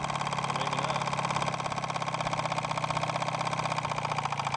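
Small Yamaha tiller outboard motor idling steadily with a fast even pulse, run out of the water with no water-pump impeller until it is boiling hot.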